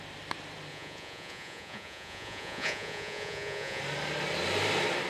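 A Jeep's engine pulling through an off-road obstacle; the engine builds over several seconds, joined by a rising rush of noise that peaks about four and a half seconds in and then falls away. A single sharp click about half a second in.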